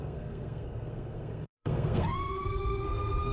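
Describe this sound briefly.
Five-inch FPV quadcopter's brushless motors (Lumenier 2204 2500KV) and three-blade props.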